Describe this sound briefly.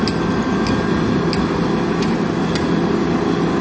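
Diesel engine of a Liebherr hydraulic excavator running steadily as it loads a tipper lorry.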